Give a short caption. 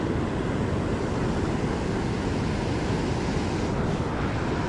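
Loud, steady rush of river water pouring over a concrete weir as whitewater, with the current close around the microphone.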